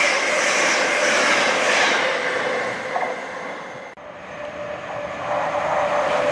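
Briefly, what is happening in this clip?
Electric trains passing at speed. First the tail of a Thameslink Class 700 fades out.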